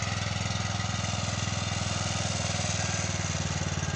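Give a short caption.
Swaraj Code mini tractor's engine running steadily while it works a rear-mounted rotary weeder.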